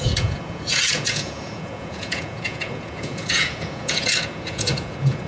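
A few short, irregular scraping rubs as 3D-printer filament is pushed by hand through the printer's filament sensor and into its feed tube.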